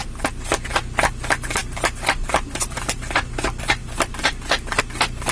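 Tarot deck being shuffled by hand, the cards slapping against each other in a quick, even run of clicks, about seven a second.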